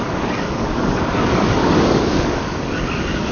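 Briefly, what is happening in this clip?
Ocean surf breaking and washing up the beach, swelling and easing, with wind rumbling on the microphone.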